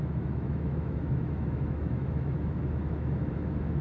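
Jet airliner cabin noise heard from a passenger seat: a steady low rumble with hiss above from the engines and the air rushing past.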